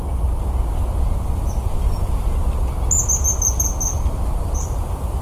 布袋濕地生態園區, Budai Township, Chiayi County - Wetland area
Wetland area, Bird sounds, Wind, Traffic sound
SoundDevice MixPre 6 +RODE NT-SF1 Bin+LR
嘉義縣, 臺灣省, Taiwan